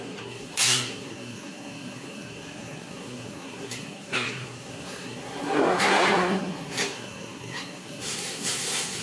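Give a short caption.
Water heating in a lidded stainless-steel pot on a stove burner.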